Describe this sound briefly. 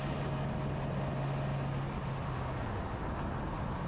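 Motorcycle engine under way.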